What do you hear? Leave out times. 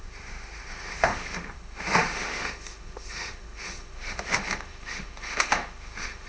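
Redcat Rockslide RS10 XT electric rock crawler's drivetrain grinding and clattering as it climbs and rolls over on a pile of rocks.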